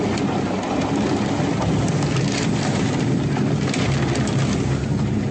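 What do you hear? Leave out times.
Steady churning of a calf-milk mixing tank, its agitator motor running and stirring the liquid while milk-replacer powder is poured in from a paper sack, with a few sharp crackles from the sack.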